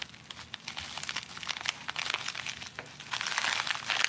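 Plastic packaging crinkling and crackling as hands work at getting it open, loudest for about a second from roughly three seconds in.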